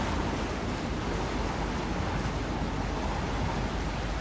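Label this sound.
wind and waves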